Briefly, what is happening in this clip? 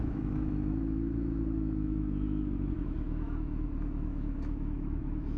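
Motorcycle engine heard from the rider's seat while under way.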